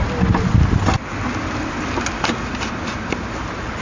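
Hollow knocks and clatter of plastic firework mortar tubes being handled and set into wooden racks, followed by a few sparse, sharp light clicks.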